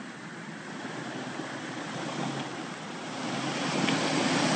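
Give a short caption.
Jeep Wrangler driving up the street toward the microphone.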